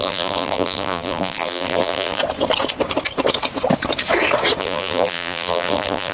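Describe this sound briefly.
A person chewing crisp-crusted fried food close to a clip-on microphone: a steady run of irregular crunches, wet chewing and mouth clicks.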